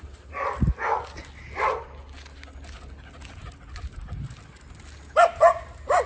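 A dog barking: three softer calls a second or two in, then three short, sharp barks near the end.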